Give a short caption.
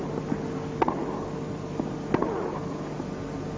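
Tennis ball struck by rackets in rallies.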